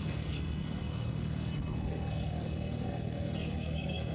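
Many motorcycle engines idling together in a steady low rumble. Near the end, a quick run of short high beeps, about three a second.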